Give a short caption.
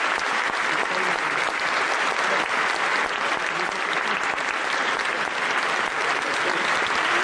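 Concert audience applauding.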